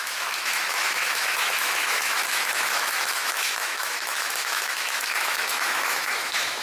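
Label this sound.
audience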